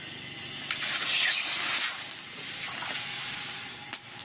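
Hot leaf-spring steel machete blade being slowly quenched in a water trough: a loud sizzling hiss of boiling water and steam starts about half a second in, swells, then fades over about three seconds. Scattered sharp crackles sound throughout.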